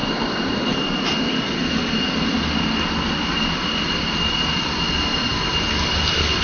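Steady mechanical background hum with a low rumble and a thin, constant high whine, broken only by a few faint clicks.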